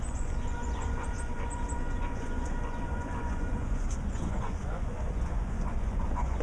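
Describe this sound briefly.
A flock of flamingos honking and gabbling in goose-like calls.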